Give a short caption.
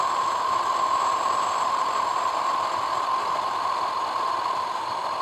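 Steady road noise of a car driving on a paved road: an even hiss of tyres, wind and engine.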